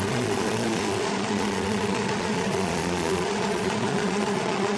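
Four-cylinder demolition-derby car engines running and revving, their pitch drifting up and down slightly.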